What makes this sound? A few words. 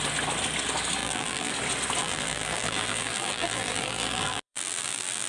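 rooster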